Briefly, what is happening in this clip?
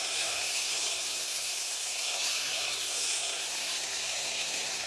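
Small cordless chainsaw running continuously as it cuts into a thick bonsai branch, its motor pitch wavering and dipping as the chain bites into the wood.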